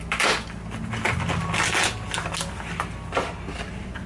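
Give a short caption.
Hands unwrapping a blind-box toy's plastic packaging: short, irregular crinkles and crackles of the wrapper being opened and handled.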